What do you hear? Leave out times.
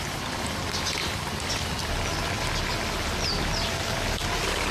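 Chicken pieces sizzling as they fry in a large steel wok over a wood fire: a steady hiss with frequent sharp clicks and crackles, stirred with a wooden spoon.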